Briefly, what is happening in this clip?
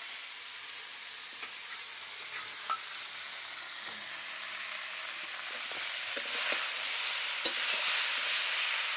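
Chowmein noodles sizzling and frying in a hot metal kadai with vegetables and sauces as they are stirred and tossed. A metal spatula scrapes and knocks against the pan.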